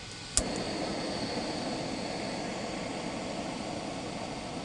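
Backpacking gas canister stove: a sharp click about half a second in, then the burner running with a steady hiss under a pot of water.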